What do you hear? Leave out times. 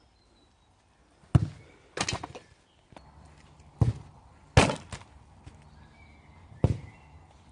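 Footballs being kicked one after another.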